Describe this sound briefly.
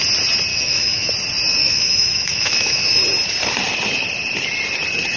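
Steady, high-pitched insect chorus.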